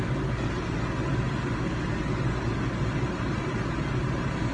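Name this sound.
hum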